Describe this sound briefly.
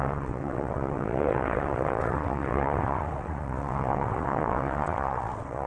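Jet engines of a Boeing 737-800 airliner on final approach to landing: continuous engine noise that swells and fades unevenly.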